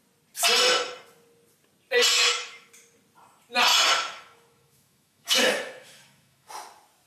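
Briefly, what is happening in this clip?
A man breathing out hard with each rep of barbell bent-over rows.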